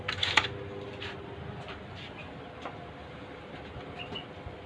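Mechanical clicks of a PCP air rifle being cocked and loaded between chronograph shots: a quick cluster of sharp clicks about half a second in, then a few fainter scattered clicks and one more sharp click near the end, over a faint steady hum.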